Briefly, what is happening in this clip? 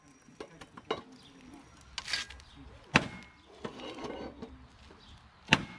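Hammer blows on the mower's rusted steel blade adapter, which a pry bar is levering outward from the crankshaft: a couple of separate strikes early on.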